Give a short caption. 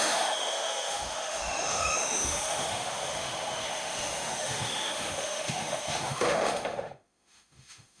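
Friction-flywheel motor of a toy car whirring as the car is pushed along, with a small plastic noisemaker on the flywheel rattling against it to give a buzzing, engine-like noise, made louder by the plastic body shell. Two runs.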